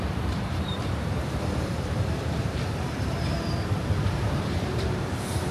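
Steady low rumble of city street traffic, with faint voices in the crowd and a few brief clicks.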